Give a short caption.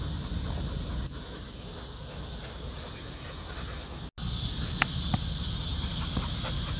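Steady high-pitched chorus of insects over a low rumble.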